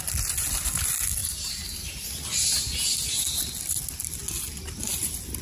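Dry leaf litter rustling and crackling with small clicks as a baby macaque forages on the ground, louder in the middle, over a steady low rumble on the microphone.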